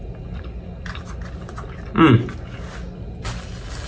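A man chewing a bite of omelet, with faint wet clicks of his mouth, and a short "hmm" about two seconds in as he tastes it. A soft hiss rises near the end.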